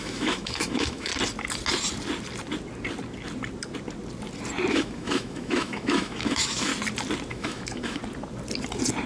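A person chewing and crunching a mouthful of cereal, with short clicks and scrapes of a metal spork against the bowl.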